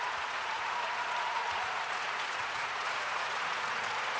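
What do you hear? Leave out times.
Large audience applauding steadily, with a few cheers rising above the clapping.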